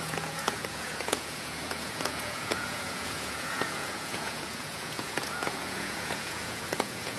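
Steady monsoon rain falling on a wet street and puddles, with scattered sharper drops and drips ticking through it.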